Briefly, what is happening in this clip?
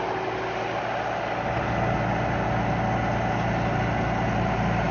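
Bobcat S300 Turbo skid-steer loader's turbocharged diesel engine running steadily, its pitch shifting a few times as engine speed changes.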